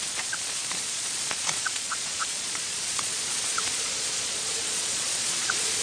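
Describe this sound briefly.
Red-legged partridge calling.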